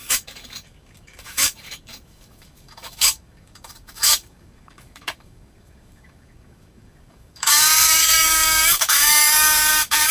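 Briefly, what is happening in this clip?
Electric drill motor whining in trigger-pulled runs.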